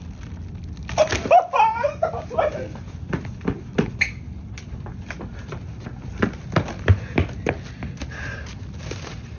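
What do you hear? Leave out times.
A shipping package being opened by hand: irregular rustling, crinkling and tearing of packaging, with scattered handling clicks and knocks.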